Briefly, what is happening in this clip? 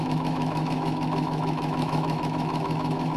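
Sewing machine stitching fast in free-motion embroidery.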